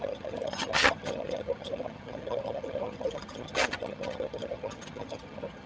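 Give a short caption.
Metal parts and tools clinking as they are handled in a steel pan.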